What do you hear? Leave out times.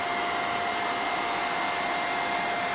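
Dyson Small Ball upright vacuum cleaner running steadily.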